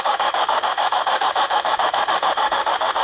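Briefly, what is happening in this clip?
Loud, choppy hissing static that pulses rapidly and evenly, in which the words "death" and "die" are claimed to be heard.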